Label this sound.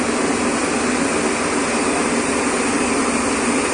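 ship engine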